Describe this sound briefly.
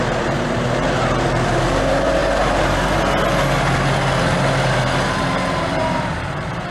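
New Holland T6.165 tractor engine working under load as it pulls a cultivator through soil.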